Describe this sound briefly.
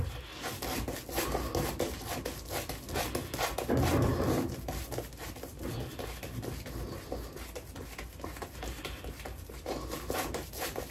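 Boar-bristle shaving brush working Proraso green shaving-soap lather over the face: a faint, continuous scratchy swishing of the bristles against the skin.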